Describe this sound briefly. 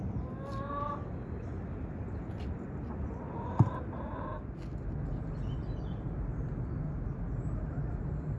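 Steady outdoor background with a few short bird calls.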